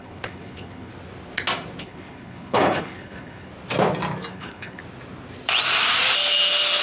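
A few sharp knocks of hand tools being set down on a steel panel, then an electric angle grinder switched on near the end, spinning up with a rising whine and running steadily and loudly.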